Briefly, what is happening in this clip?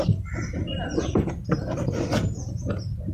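Rustling, scraping and light knocks of a car boot's felt carpet lining being pulled out by hand.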